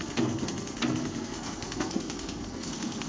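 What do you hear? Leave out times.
Six-wheel army truck's engine running steadily as the truck creeps along, with a few sharp clicks over it.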